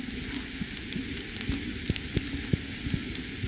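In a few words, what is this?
footsteps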